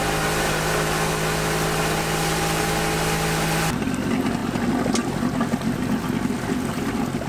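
Small boat's outboard motor running steadily under way, a steady engine hum over the rush of water. About four seconds in the sound cuts to a rougher, duller low rumble with less hiss.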